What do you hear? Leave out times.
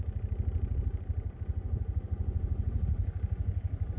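Auto-rickshaw's small single-cylinder engine running with a steady low putter, heard from on board the three-wheeler.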